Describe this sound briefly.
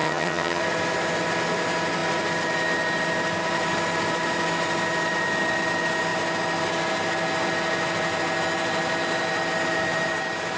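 Bell 206L4 LongRanger helicopter's turboshaft engine and rotor drive running in cruise flight, heard from inside the cockpit: a steady whine and hum made of several fixed tones over a constant rush.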